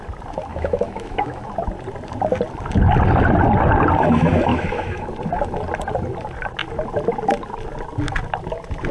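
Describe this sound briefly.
Scuba diver's regulator exhalation heard underwater.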